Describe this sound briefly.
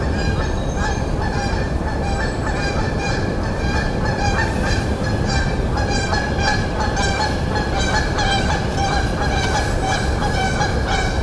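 Geese honking, with many small birds chirping in a dense, continuous chorus over a steady low rumble.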